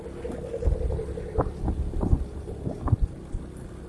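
Hino micro bus diesel engine through an aftermarket 'wolf' exhaust, running with a steady droning note over a low rumble and irregular sharp cracks and thumps.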